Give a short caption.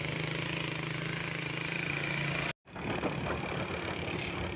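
Heavy diesel trucks and street traffic passing close by, a loud, continuous engine rumble with motorbikes in the mix.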